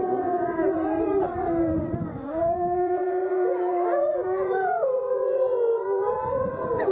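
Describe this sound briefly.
Several wolves howling together in a chorus: long overlapping howls at different pitches that rise and fall.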